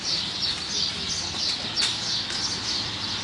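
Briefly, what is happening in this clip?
Many small birds chirping constantly in a dense twittering chorus.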